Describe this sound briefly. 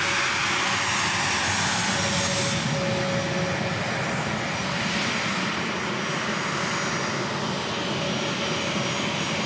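A-10 Thunderbolt II jets taxiing, their TF34 turbofan engines running with a steady rushing whine.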